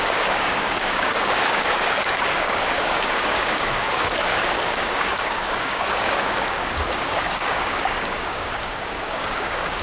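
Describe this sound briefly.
Shallow swamp water trickling and lapping steadily.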